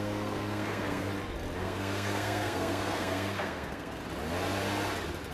Solingen, Deutschland - Laubbläser / Leaf blower
Ein Mitarbeiter der Stadtreinigung säubert die Bushaltestelle mit einem Laubbläser. / An employee of the city cleaning cleans the bus stop with a leaf blower.
Solingen, Germany, 22 September